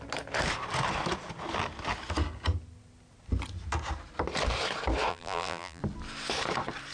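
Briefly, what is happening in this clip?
Product packaging being opened by hand: crinkling and tearing with scattered sharp clicks and scrapes.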